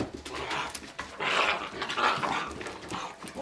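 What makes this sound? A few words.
puppy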